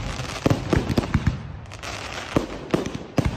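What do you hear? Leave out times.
Aerial fireworks bursting in a rapid, continuous barrage.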